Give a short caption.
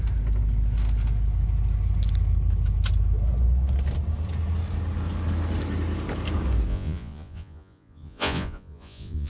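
A 1958 Edsel Citation's V8 and road noise heard from inside the car as it drives, a steady low rumble.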